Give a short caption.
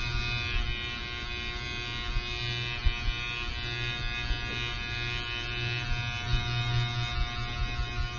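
Electric hair clippers running steadily close up.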